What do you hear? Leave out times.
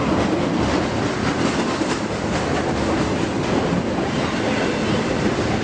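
Intermodal container freight train passing close by at speed: a loud, steady din of steel wheels on rail and rattling cars.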